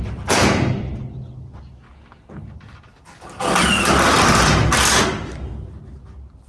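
Work noise from fixing a corrugated steel wall sheet to a steel carport frame: a sharp knock at the start and another about half a second in, then a louder noisy stretch lasting about a second and a half past the middle.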